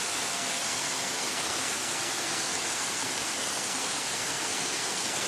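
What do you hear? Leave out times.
The Rain Vortex indoor waterfall pouring down into its bowl: a steady, unbroken rush of falling water.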